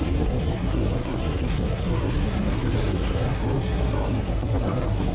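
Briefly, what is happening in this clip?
Wind buffeting the microphone over the steady rush of a boat running across open sea, an even, unbroken noise heavy in the low end.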